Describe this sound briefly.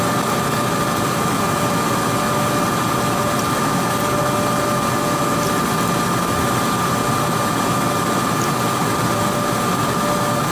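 Laboratory biosafety cabinet blower running.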